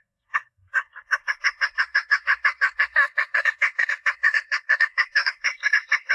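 Female chukar partridge giving its mating call: two spaced clucking notes, then a fast, even run of sharp clucks at about six a second that stops just before the end.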